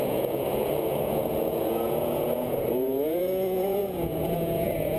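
A small youth flat-track motorcycle's engine working hard, heard from on board. About three seconds in, the engine note rises sharply as the bike accelerates out of the turn onto the straight, then holds high.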